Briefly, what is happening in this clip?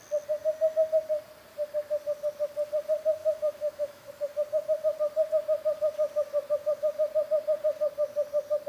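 Owl calls: two short, higher calls.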